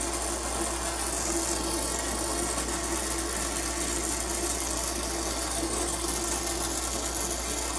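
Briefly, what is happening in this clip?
A brazing torch's flame hissing steadily while it heats a copper refrigerant line joint as 15% silver solder is fed in and drawn into the fitting's cup.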